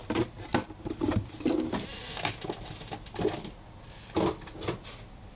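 Cardboard pieces and a grey-board box being handled on a cutting mat: a few sharp knocks and taps as they are set down and moved, with some brief sliding and rustling.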